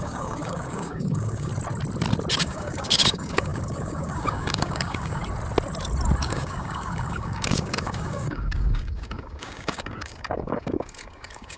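Building-site work noise: scattered knocks, clicks and scrapes over a steady low rumble, with a few louder thuds.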